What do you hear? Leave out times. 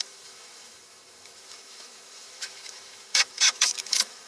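Honeybees humming steadily over an opened hive.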